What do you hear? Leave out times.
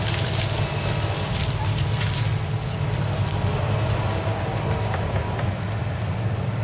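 Caterpillar 973C track loader working: its diesel engine runs steadily under a constant low rumble while the steel tracks clank and rattle.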